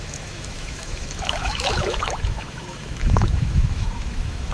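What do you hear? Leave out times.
Water splashing and trickling as a person works a fishing net with his hands while standing waist-deep in a canal.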